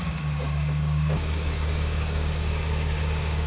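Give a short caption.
A vehicle engine running steadily.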